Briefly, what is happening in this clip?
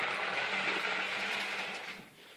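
Mains cable being pulled out of a Numatic Henry vacuum cleaner's cord reel: a few knocks.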